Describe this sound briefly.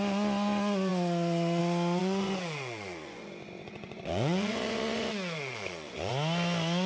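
Two-stroke chainsaw making a felling cut at the base of a large standing tree. It runs at full throttle in the wood, with the pitch sagging briefly several times under load.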